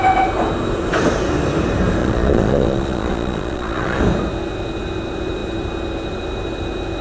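Singapore MRT train's door-closing warning chime ending just after the start, then the sliding doors shutting with a sharp knock about a second in, followed by a couple of softer low thumps. The stationary carriage's steady electrical and air-conditioning hum continues throughout.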